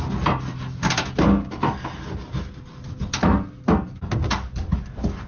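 Scattered knocks and clanks of hand tools and metal parts, about half a dozen sharp strikes, as the car's fuel-tank fasteners are worked at from underneath. A faint low hum fades out a little way in.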